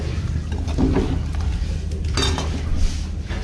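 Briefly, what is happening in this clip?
Metal kitchen utensils clattering: a metal spoon clinking and scraping against metal cookware in irregular knocks, some with a short ring.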